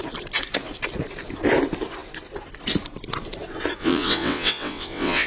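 Close-up mouth sounds of eating: wide buckwheat noodle sheets being slurped and chewed, with wet smacks and clicks, and one loud slurp about one and a half seconds in.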